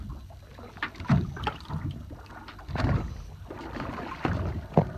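Water lapping against the hull of a stopped fishing boat, with an uneven low rumble and a few sharp knocks, the sharpest just after four and a half seconds in.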